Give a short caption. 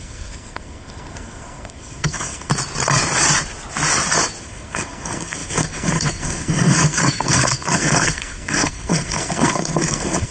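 Hand auger turning in soil.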